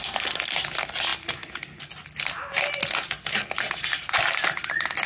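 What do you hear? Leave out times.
Pokémon card packaging crinkling and tearing as a foil booster pack is opened by hand, a dense run of sharp crackles.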